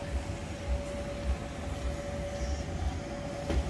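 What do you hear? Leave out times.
Outdoor night-time ambience.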